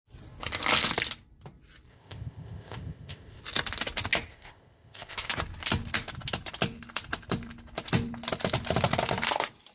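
A car tyre rolling over and crushing brittle objects: bursts of crunching and crackling, then a dense run of sharp cracks and pops in the second half.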